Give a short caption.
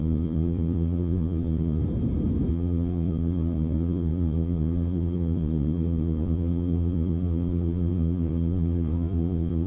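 Steady cabin noise of an Airbus A320-family airliner in flight: a dense low rumble of engines and airflow with a thin, steady high whine over it.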